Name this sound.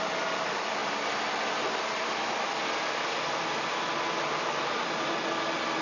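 bus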